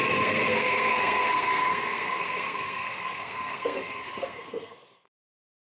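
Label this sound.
electric train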